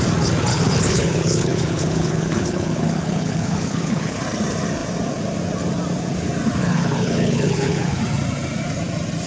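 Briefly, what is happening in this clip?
Steady outdoor background of passing motor vehicles, with indistinct voices now and then.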